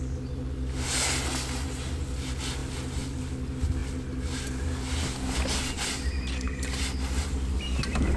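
A small motor running with a steady low hum, with a brief rush of noise about a second in and a few sharp clicks and knocks near the end, the loudest part.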